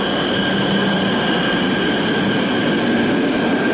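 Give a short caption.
Keikyu electric train at an underground platform.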